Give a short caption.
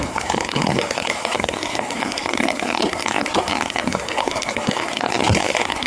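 Rain pattering in irregular sharp taps.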